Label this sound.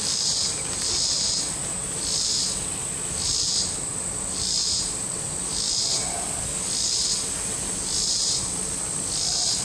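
insects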